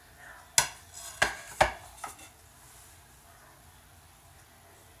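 Ceramic plates clinking against each other or the countertop: three sharp knocks in quick succession, a little over half a second in, then a fainter fourth.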